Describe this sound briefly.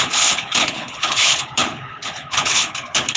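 Scissors snipping through the wire mesh of a wooden cage.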